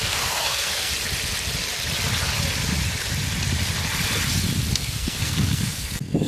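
Chicken curry sizzling and bubbling in a hot pan: a steady hiss with low, uneven bubbling under it, which cuts off abruptly near the end.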